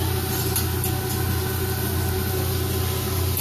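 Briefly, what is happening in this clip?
Steady low hum of restaurant ventilation, such as the exhaust hood over a hibachi grill, with a few faint clinks of tableware.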